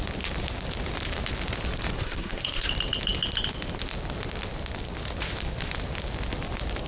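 Dead grass and brush burning in a freshly lit line of a prescribed burn, crackling and popping irregularly over a steady low rumble. A bird sings one short trill about two and a half seconds in.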